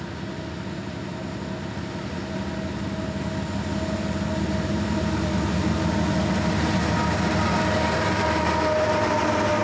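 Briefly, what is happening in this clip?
CSX freight train's diesel-electric locomotives approaching, their engine sound growing steadily louder.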